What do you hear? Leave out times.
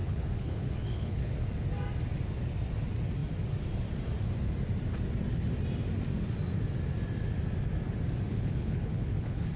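Steady low outdoor rumble of wind buffeting the microphone, mixed with distant city traffic, holding an even level throughout.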